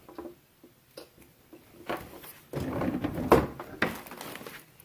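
Rustling and knocking, with a few small clicks, then a louder second of rubbing and clattering that peaks in a sharp knock about three and a half seconds in.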